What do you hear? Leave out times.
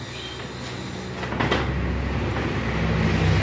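A few light knocks.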